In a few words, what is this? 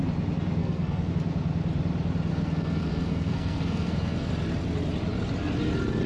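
van engine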